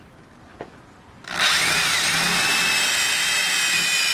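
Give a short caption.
Cordless drill boring a pilot hole into a stucco wall. A few light clicks.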